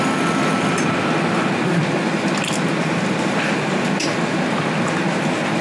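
Self-service coffee machine pouring coffee in a thin stream into a ceramic mug, over a steady machine noise, with a few sharp clicks, the loudest about three and a half seconds in.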